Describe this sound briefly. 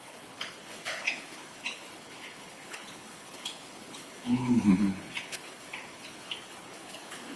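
A person chewing a mouthful of a Cuban sandwich.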